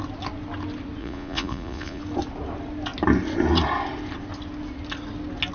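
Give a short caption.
Two people eating rice and egg curry by hand from steel plates: scattered small clicks and mouth sounds of chewing.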